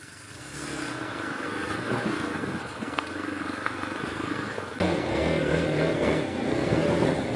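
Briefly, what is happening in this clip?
Hero Xpulse 200 4V's single-cylinder engine heard from on the bike while it is ridden along a rough dirt trail.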